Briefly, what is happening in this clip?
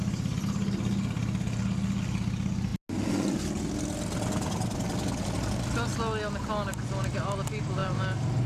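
Car engine and road noise heard from inside the cabin while driving slowly: a steady low drone.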